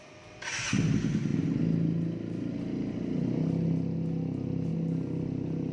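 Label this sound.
motorcycle exhaust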